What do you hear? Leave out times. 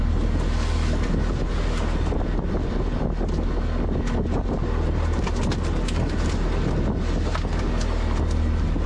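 Fishing boat's engine running steadily under way, with wind noise on the microphone.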